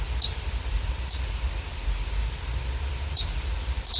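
Three sharp computer mouse clicks, spaced one to two seconds apart, over a low steady hum.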